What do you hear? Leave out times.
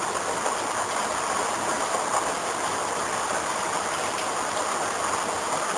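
Steady rain pouring down: an even, unbroken hiss.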